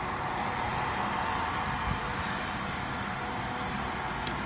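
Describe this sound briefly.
Steady, even hiss of a car's interior that fades slightly.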